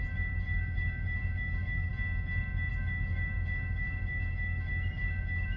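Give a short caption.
Railroad grade-crossing warning bell ringing rapidly and steadily while the crossing signals flash, over a steady low rumble.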